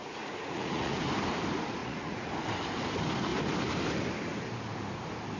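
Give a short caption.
Small waves breaking at the shoreline and washing up over sand.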